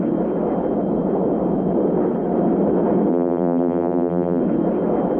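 Steady jet noise of two Fairchild Republic A-10 Thunderbolt IIs flying overhead, from their General Electric TF34 turbofan engines, with a faint high whine held throughout.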